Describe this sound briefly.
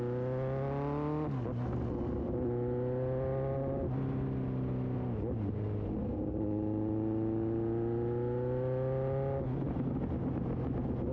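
Kawasaki Z900's inline-four engine through a full aftermarket exhaust (Atalla header, SC-Project muffler), heard close to the muffler while riding.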